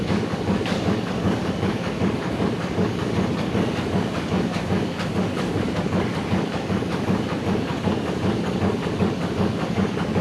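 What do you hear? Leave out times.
Amada Vipros 358 King CNC turret punch press running, with a rapid, steady run of punch strokes.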